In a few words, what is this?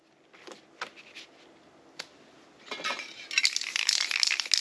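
spray paint can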